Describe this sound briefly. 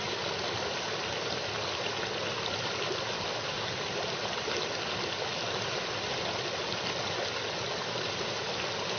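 Small, partly frozen brook babbling steadily as water splashes over ice-crusted rocks.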